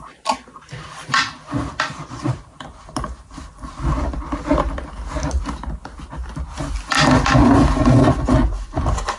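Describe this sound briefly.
Cotton-spandex PICC line sleeve rustling and rubbing as it is pulled and rolled off a training arm, with irregular scrapes and a few sharp knocks and clicks from handling the arm.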